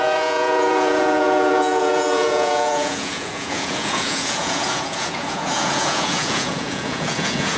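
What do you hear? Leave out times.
Diesel freight locomotive's air horn sounding a multi-note chord in long blasts.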